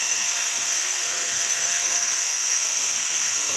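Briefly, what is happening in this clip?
Band saw running and ripping a thick wooden plank lengthwise: a steady high hiss of the blade cutting through the wood.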